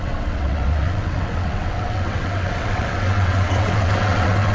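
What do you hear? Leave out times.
Road traffic: a steady low rumble.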